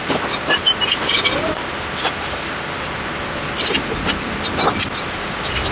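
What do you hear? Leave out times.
Scattered metallic clinks, taps and scrapes of hand tools handling an old diesel engine's cast-iron casing as it is taken apart: a wrench and bar working at the bolts, in irregular clusters.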